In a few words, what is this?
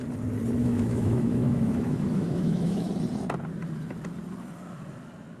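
car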